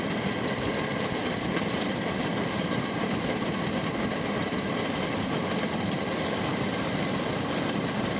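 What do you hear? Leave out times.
Motorised rail track car (jigger) travelling along the rails: its small engine chattering steadily, mixed with the running noise of its wheels on the track.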